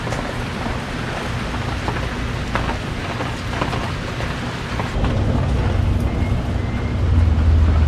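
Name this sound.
rain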